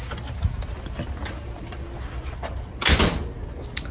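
A cabin door shutting, with a couple of sharp latch knocks about three seconds in, over a low steady rumble and faint scattered clicks.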